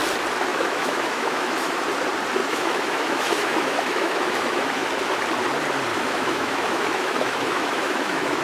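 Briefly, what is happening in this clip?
Steady rush of flowing water at the Sefwi Boinzan waterfalls.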